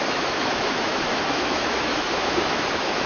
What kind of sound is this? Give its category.
Sound effects > Natural elements and explosions